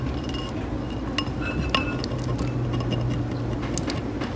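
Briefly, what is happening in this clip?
Glass bowls clinking: a small glass bowl knocks against the rim of a larger glass mixing bowl as its contents are scraped out with a silicone spatula.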